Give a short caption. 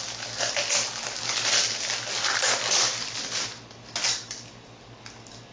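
Clear plastic bag crinkling and rustling as a glass cup is worked out of it.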